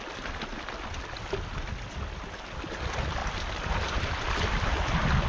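Steady rush of a mountain river, with wind buffeting the microphone; the low rumble grows louder about halfway through.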